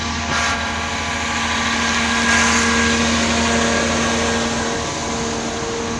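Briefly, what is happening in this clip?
A 2004 NABI 60-BRT articulated CNG city bus idling at a stop.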